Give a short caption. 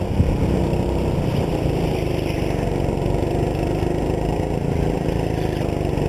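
Go-kart's small engine running close up, its pitch rising and falling as the driver opens and lifts the throttle through the corners.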